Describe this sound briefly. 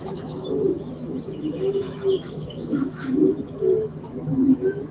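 Racing pigeons cooing in their loft.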